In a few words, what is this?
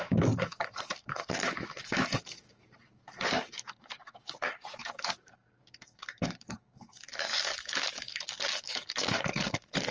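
card pack wrapper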